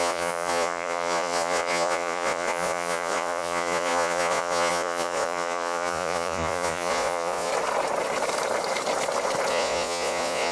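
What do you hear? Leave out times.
Fish soup with lemongrass and chili boiling in a large pot on a gas burner: a steady bubbling crackle.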